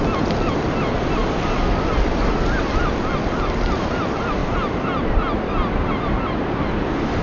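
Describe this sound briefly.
Small waves lapping on a rocky shore with wind on the microphone.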